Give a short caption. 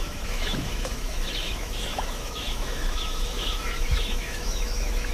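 Birds chirping and calling over a steady high hum of outdoor ambience.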